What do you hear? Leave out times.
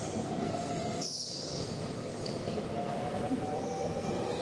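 A go-kart driving on the track.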